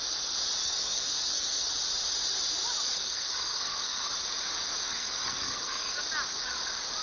Busan Museum of Modern Art 3